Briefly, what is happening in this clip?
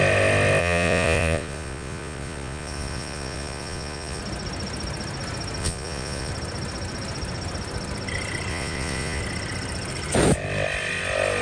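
ARB twin air compressor running steadily to re-inflate a patched tire.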